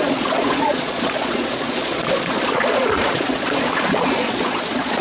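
Shallow rocky stream running steadily, with a few splashes about halfway through as a small child is dipped and bathed in the water.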